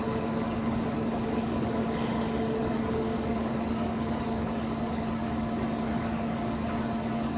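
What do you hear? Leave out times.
CNC lathe machining a part under flood coolant.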